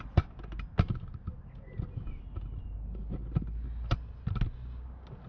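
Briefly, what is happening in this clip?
Camera handling noise: a string of sharp knocks and clicks over a low rumble as the camera is moved and set down on the patio.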